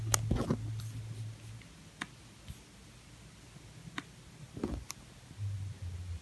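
About half a dozen quiet, separate clicks spread over several seconds, from someone operating a laptop to open the next video, over a low steady hum.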